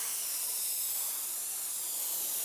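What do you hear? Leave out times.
Airbrush spraying pearl white paint onto a wooden topwater lure body: a loud, steady hiss of air and paint.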